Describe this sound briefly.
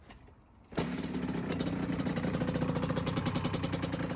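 2008 Aprilia SX 125's single-cylinder two-stroke engine starting from cold below freezing.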